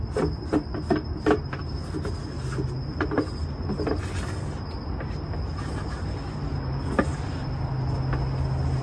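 A wooden stir stick knocking and scraping inside a plastic mixing container as the last of the epoxy is scraped out: a quick run of clicks over the first half, fewer after. A cricket's steady high trill sounds behind it.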